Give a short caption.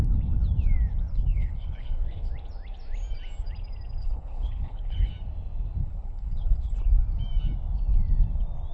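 Songbirds singing with distant wild turkeys gobbling, over a steady low rumble of wind on the microphone.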